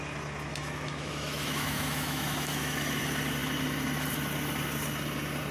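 A truck engine idling steadily, with a couple of light metallic clicks about half a second in from the recovery rigging hardware being handled.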